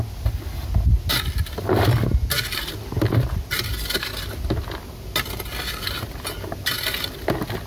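Short-handled hand hoe chopping and scraping into crumbly vermiculite rock, giving irregular knocks and scrapes a second or so apart as loose rock is dug out.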